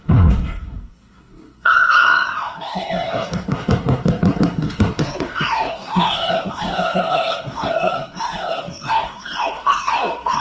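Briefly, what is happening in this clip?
Labrador Retriever puppies whining and yelping.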